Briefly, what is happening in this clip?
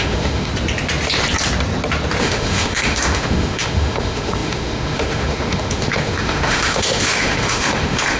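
Hands working the pastry around the rim of a pie dish on a wooden board.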